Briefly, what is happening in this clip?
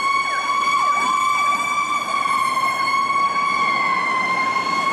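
Fire engine sirens on an emergency response: two long falling siren tones.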